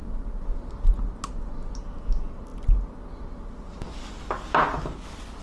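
Fingers picking through raw shucked oysters on a ceramic plate: small wet clicks and a couple of soft knocks. About three and a half seconds in comes a louder noisy rustle with one sharp peak.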